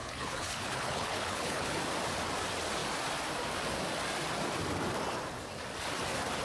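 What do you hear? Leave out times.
Sea waves washing up on a sandy beach.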